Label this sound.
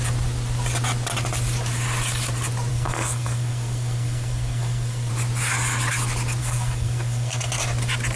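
paper pages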